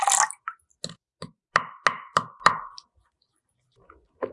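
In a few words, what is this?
pouring water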